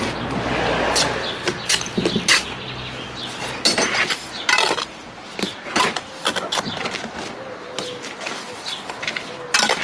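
Steel brick trowel spreading and scraping mortar along the top of concrete blocks, then a run of sharp, irregular taps and knocks of the trowel on block and mortar.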